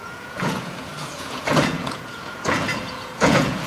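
Automated side-loader garbage truck's arm dumping a wheeled trash cart into the hopper: four clattering bangs about a second apart as the cart is shaken out, with a faint mechanical hum between them.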